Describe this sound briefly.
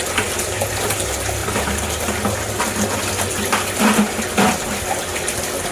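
Water rushing steadily through a Gold Hog Piglet high-banker sluice, fed by hose into the header box and washing down over the riffle mats.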